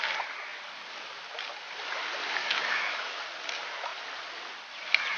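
Green chillies being cut against a curved iron floor blade (boti): faint crisp slicing with small clicks, a sharper one about four and a half seconds in, over a steady outdoor hiss.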